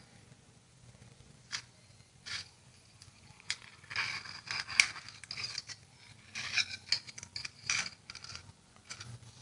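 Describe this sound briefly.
Metal knife scraping and clicking against a steel bowl while cutting and lifting out pieces of a soft, set poppy-seed pudding, in short irregular strokes over a faint low hum.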